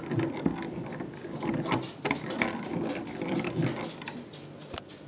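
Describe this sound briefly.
Singer 28K/128K hand crank mechanism being turned by its handle: the gears whir with a run of metallic clicks and clatter.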